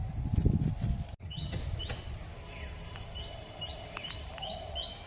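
A small bird chirping, a run of short high notes about two a second that starts about one and a half seconds in. Before that there is a low rumbling noise.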